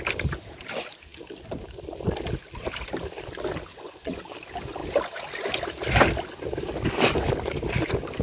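Fishing net being hauled by hand into a small wooden outrigger boat on choppy water: irregular rustling and knocking of the wet net and its floats against the hull, with two louder knocks about five and a half and six and a half seconds in.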